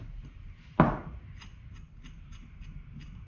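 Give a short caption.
Small metal knocks and clicks as a 10 mm spanner works on the main jet fitting of a Mikuni BS38 carburettor float bowl.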